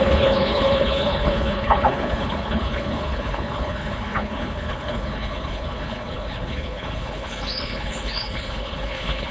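Virgin Trains Class 390 Pendolino electric train moving away along the track, its rumble fading steadily, with a steady whine and a couple of sharp clicks. Birds chirp briefly near the end.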